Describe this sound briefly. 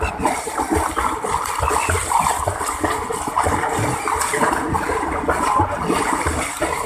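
Pond water splashing as water buffaloes and a man wade through it.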